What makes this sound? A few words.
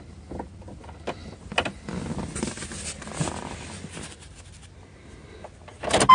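engine cranking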